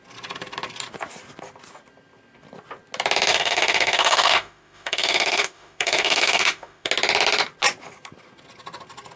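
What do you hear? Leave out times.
Ashley Iles hand chisel paring thin shavings off a wooden tenon.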